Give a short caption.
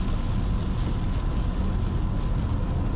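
Car driving on a highway in rain: a steady low rumble of road and tyre noise under a hiss of rain and wet-road spray.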